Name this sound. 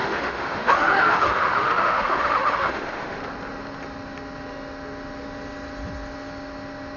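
RC car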